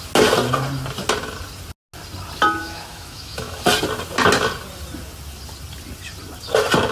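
Serving spoon knocking and scraping against a large aluminium cooking pot as a topping is spooned over layered fish and potatoes: a series of sharp clinks, one of them ringing on briefly about two and a half seconds in.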